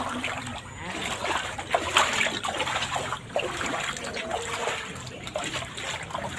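Small, irregular splashes and trickling in standing floodwater.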